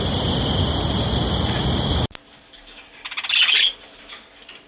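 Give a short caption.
A flock of sun conures calling in short, loud bursts, one of them a rapid run of repeated notes. Before the calls, a steady high-pitched drone over a hiss cuts off suddenly.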